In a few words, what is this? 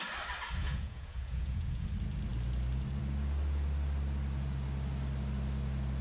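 car engine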